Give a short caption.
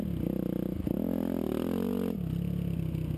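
Dirt bike engine running while being ridden.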